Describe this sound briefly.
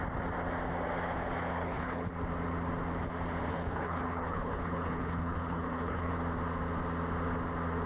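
Fiat Abarth 595's 1.4-litre turbocharged four-cylinder exhaust droning steadily at constant motorway cruising speed, with wind noise rushing over the rear-mounted microphone.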